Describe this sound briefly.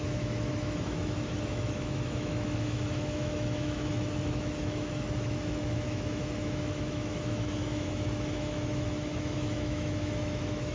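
SCM Record 132 CNC machining centre at work: its spindle runs with a steady whine while a V-bit engraves lettering into a wooden board, over a constant machine hum and rush of noise.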